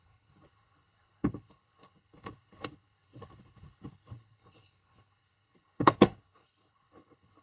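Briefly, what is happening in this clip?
Steel parts of a small home-made engraver's vise being handled and fitted together: scattered metal clicks and clinks, with a few sharp knocks as pieces are set down on a wooden floor.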